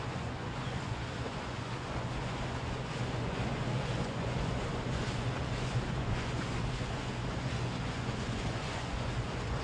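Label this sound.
boat engine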